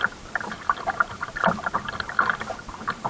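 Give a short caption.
Kayak paddling: a double-bladed paddle dipping and splashing into the water stroke after stroke, with water dripping and slapping against the plastic hull.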